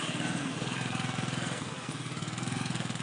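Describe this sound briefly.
Small motorcycle engine running at low speed as the bike passes close and rides off over a rough, broken bridge approach.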